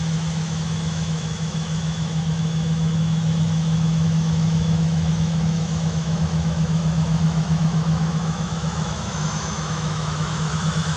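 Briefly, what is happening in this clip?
Boeing 737-800's CFM56 jet engines running steadily at low power as the airliner taxis and turns on the runway: a steady drone with a low hum and a faint high whine.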